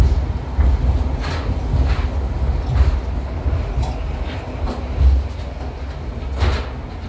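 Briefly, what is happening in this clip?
Cable-pulled rail people mover running along its guideway: a steady low rumble.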